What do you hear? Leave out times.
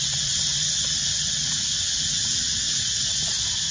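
Steady high-pitched drone of a forest insect chorus, with a low steady rumble underneath.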